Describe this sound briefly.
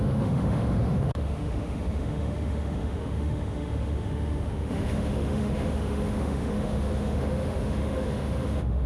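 John Deere 9500 combine running while it harvests standing corn: a loud, steady machine rumble.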